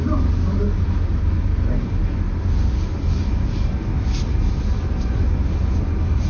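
A steady low rumble throughout. From about two and a half seconds in come soft brushing sounds of a hand stroking a cat's fur close to the microphone.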